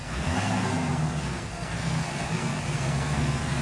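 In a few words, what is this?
car engine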